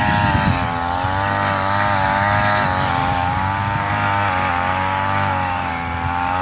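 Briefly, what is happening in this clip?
Backpack brush cutter's two-stroke engine running at high revs while its blade cuts tall grass.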